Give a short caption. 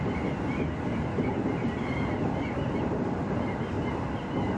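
JR 209 series electric commuter train running along the track, heard from inside the leading car: a steady, loud rumble of wheels on rail.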